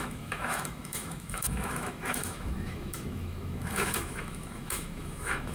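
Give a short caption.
Small neodymium magnet balls clicking as they snap together and are pushed into place on a table, in irregular sharp clicks.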